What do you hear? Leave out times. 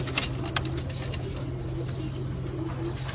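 Domestic racing pigeons cooing over a steady low hum, with a few sharp knocks.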